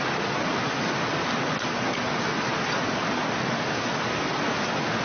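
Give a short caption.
Steady rushing noise like running water.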